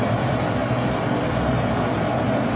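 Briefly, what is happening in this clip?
Pressurized kerosene Primus stove (babour/bajour) burning at full flame, a steady, unchanging rush of burning vapour from the burner.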